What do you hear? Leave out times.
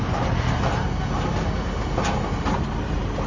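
Steady low rumble of an Isuzu D-Max diesel pickup running while its hydraulic slide-on bed is lowered.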